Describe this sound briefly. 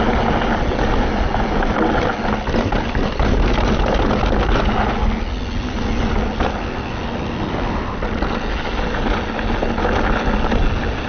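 Mountain bike riding over a rough trail.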